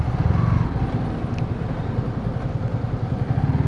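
Yamaha sport motorcycle's engine running at low speed, a steady low rumble, as the bike creeps through slow traffic almost to a stop.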